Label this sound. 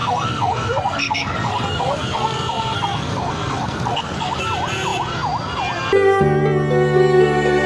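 siren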